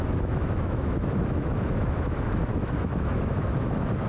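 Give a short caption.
Car driving on the interstate: steady road and wind noise with a low rumble, unchanging throughout.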